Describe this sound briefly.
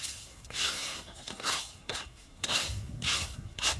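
Coarse salt scraped and shovelled out of a metal wok with a plastic scoop in rasping sweeps.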